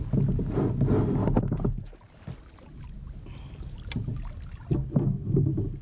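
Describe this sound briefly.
Wind rumbling on a kayak-mounted camera microphone over gear-handling noise on a fishing kayak.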